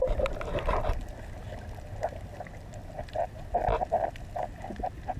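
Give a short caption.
Muffled underwater knocks and clicks heard through a submerged camera.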